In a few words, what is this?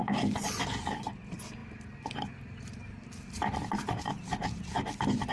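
grinding stone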